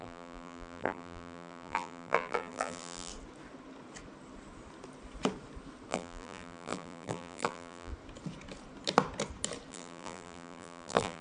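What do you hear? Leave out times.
Metal chopsticks clicking and scraping against the inside of an instant-noodle cup as the noodles are stirred: quick, irregular light taps.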